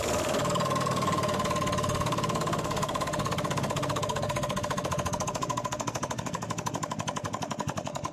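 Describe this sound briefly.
Black Peter single-cylinder stationary diesel engine spun up by a rope pulled by motorcycles.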